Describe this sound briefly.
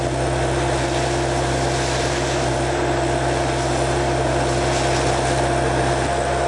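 Menzi Muck A91 walking excavator's diesel engine running steadily under load, with a steady whine over the engine note, as the machine works with a forestry mulching unit.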